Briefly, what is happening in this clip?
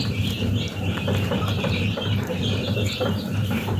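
Newborn Kuril Bobtail kittens squeaking while they nurse.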